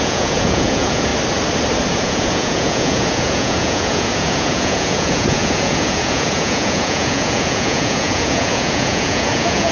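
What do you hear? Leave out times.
Steady rushing of water pouring over a reservoir's overflow weir and tumbling down rocky cascades as white water.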